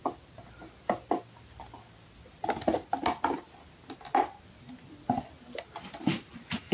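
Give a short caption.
Irregular light clicks and knocks from a plastic cup being handled and tipped over a soap mold.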